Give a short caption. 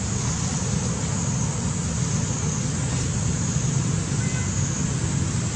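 Steady outdoor background noise: a low rumble with an even high hiss above it, with no distinct events.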